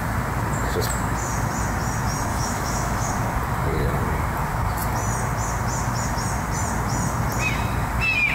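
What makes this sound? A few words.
bird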